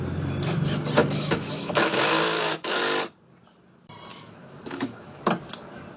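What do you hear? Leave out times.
Cordless impact driver driving screws into pine boards in several bursts of rapid hammering, with knocks and clatter of boards and clamps being handled between them.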